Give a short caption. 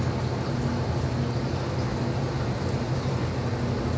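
Steady rush of running water with a constant low hum from a lab seawater tank system.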